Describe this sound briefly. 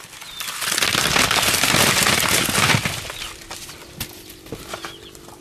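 Chickens clucking around a farmyard, with small birds chirping and scattered footsteps and knocks.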